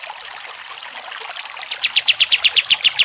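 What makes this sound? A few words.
bulbul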